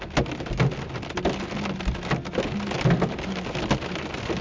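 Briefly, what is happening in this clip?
Hail and heavy rain pelting the car's roof and windshield, heard from inside the stopped car: a steady downpour hiss with frequent sharp, irregular knocks of hailstones.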